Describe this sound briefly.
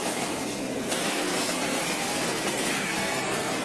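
Steady, loud machinery noise of a frozen-chicken processing line: belt conveyors running with a fine, even rattle.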